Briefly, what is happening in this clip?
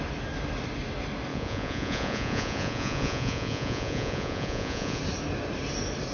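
Freight train of CSX autorack cars rolling past, a steady rumble of wheels on rail with no letup.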